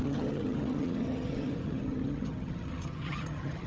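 A motor-vehicle engine running nearby in traffic, a steady hum that fades out a little over two seconds in. Near the end comes a brief scratchy zip.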